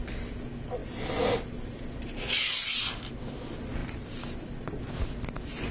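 Lego Technic plastic parts being handled: a short scraping rub about two and a half seconds in, the loudest sound, a fainter one a little before it, and scattered small plastic clicks.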